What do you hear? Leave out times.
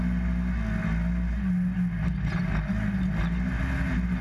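Polaris RZR XP 1000 side-by-side's twin-cylinder engine under racing throttle, its pitch repeatedly climbing and dropping as the throttle is opened and lifted, with a heavy low rumble throughout.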